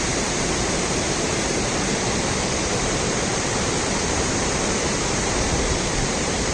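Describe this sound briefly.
Shikhar Fall waterfall on the Rispana River, water pouring down in a steady rush.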